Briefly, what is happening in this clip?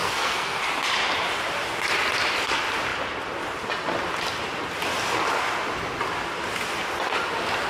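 Ice hockey being played: skate blades scraping the ice under a steady hiss, with sharp clacks of sticks and puck and knocks against the boards several times.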